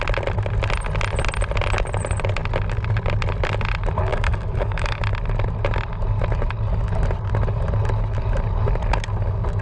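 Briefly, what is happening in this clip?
Cyclocross bike being ridden over rough ground: a steady heavy rumble of wind and tyres with constant irregular clicking and rattling from the bike.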